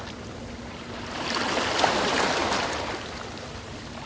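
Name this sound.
sea waves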